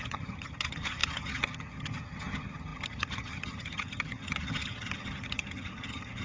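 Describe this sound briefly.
Mountain bike riding fast down a dirt trail: tyres rolling on dirt, with frequent rattles and sharp knocks from the bike jolting over bumps.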